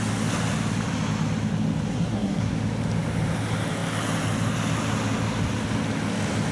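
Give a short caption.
Diesel engine of a small inshore pot-fishing boat running steadily under way, a stack of low tones, over the rush of its bow wave and wake and wind on the microphone.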